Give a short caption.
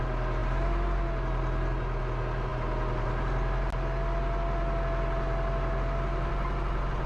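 Tractor engine running steadily under load while ploughing.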